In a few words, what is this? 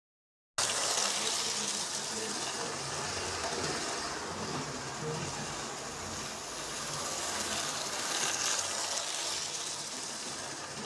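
model train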